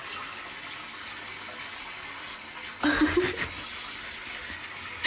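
Water running in a bathtub, a steady hiss. About three seconds in, a short wavering voice-like sound cuts in, and a brief louder sound comes shortly before the end.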